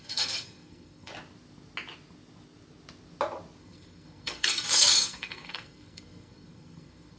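Metal kitchen utensils clinking and scraping against dishes as they are handled: several short knocks, then a longer, louder scraping clatter about four and a half seconds in, and one more clink near the end.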